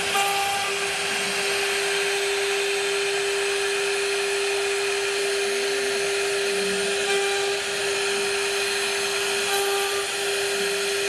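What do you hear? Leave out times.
CNC router spindle running and carving a relief pattern into a wooden panel: a steady whine held at one pitch over a constant hiss of the bit cutting wood.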